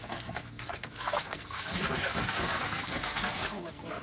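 A German Shepherd pawing and splashing water in a plastic kiddie pool. The splashing builds and is loudest in the second half, dying away near the end.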